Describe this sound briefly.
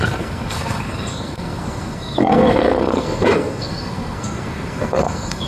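Lioness calling.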